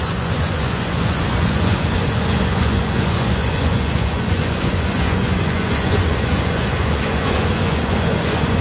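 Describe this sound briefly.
Freight train cars rolling past close by: a steady rumble of steel wheels on rail.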